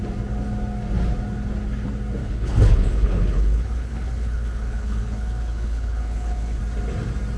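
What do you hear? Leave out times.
Qooder 400 four-wheel scooter's engine idling steadily.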